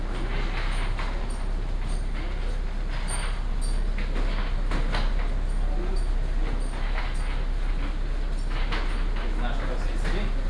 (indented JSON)
{
  "title": "Pulkovo Airport, Sankt-Peterburg, Russia - (610e) Airport announcements",
  "date": "2019-09-04 12:32:00",
  "description": "Airport binaural soundwalk with some announcements in the background.\nrecorded with Soundman OKM + Sony D100\nsound posted by Katarzyna Trzeciak",
  "latitude": "59.80",
  "longitude": "30.27",
  "altitude": "24",
  "timezone": "Europe/Moscow"
}